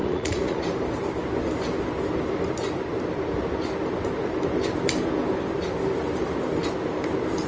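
Metal crochet hook working thick yarn: light, irregular clicks and scratchy rustles as stitches are pulled through, over a steady low hum.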